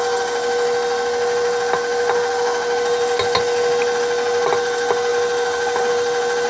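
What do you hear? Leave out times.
KitchenAid Professional 550 HD stand mixer running steadily with its flat paddle beater, mixing a thickening batter; a steady motor whine with a few light clicks over it.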